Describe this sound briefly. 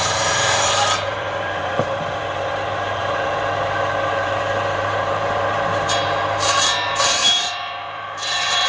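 Belt-driven table saw's circular blade ripping along a block of timber under a steady motor hum.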